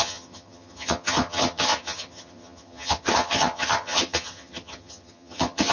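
Tarot cards being shuffled and handled by hand: an irregular run of crisp card clicks and slaps, with short pauses between them.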